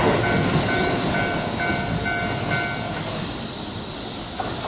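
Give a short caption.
Japanese level-crossing warning bell ringing steadily while a Keio electric commuter train passes over the crossing.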